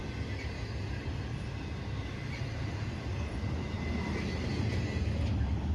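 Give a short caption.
Double-stack intermodal container train rolling past on steel wheels: a steady low rumble of well cars over the rails.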